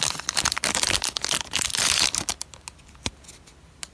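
Foil Pokémon booster pack wrapper crinkling and tearing open, a dense crackle for about two and a half seconds. It then drops to a few faint clicks as the cards are handled.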